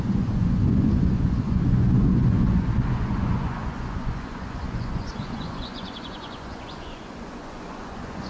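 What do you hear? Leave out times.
Wind buffeting the microphone in three long low rumbling gusts, with small birds chirping and trilling faintly now and then.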